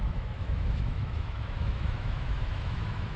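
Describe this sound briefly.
Rushing air of a paraglider in flight buffeting the camera's microphone: a continuous low wind rumble that swells and eases.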